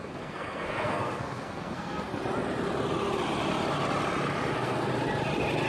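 Wind rushing over the microphone of a phone held by a cyclist riding along a road. A steady hum joins in about halfway through and grows a little louder.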